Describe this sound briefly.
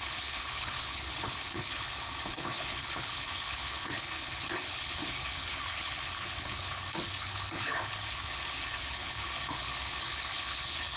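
Shrimp sizzling in butter in a frying pan, a steady hiss.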